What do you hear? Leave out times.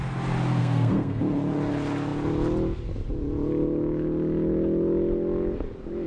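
Rally cars, Subaru Imprezas among them, driven flat out on a stage: engines revving hard and dropping back through gear changes.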